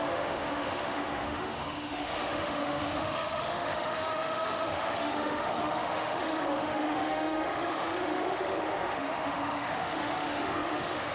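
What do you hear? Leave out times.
Engines of a field of Baby Grand stock cars racing on a short oval track, the engine note rising and falling in pitch as cars come past.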